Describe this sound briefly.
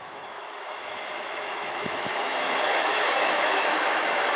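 Northern Class 158 diesel multiple unit passing close by.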